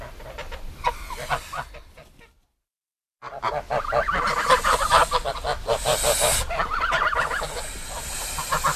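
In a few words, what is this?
goose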